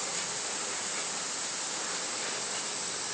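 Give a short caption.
Steady, continuous rushing hiss of industrial noise at a mill repair site, with a strong high-pitched edge and no breaks.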